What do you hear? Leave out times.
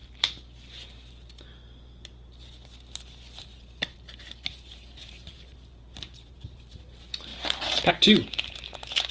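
Foil trading-card pack wrapper being torn open and crinkled by gloved hands. Light clicks and rustles of cards being shuffled come first.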